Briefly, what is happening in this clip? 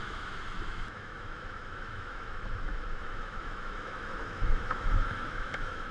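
Whitewater rapids rushing and churning close around a kayak as it runs steep drops, with frequent low thumps of water and hull.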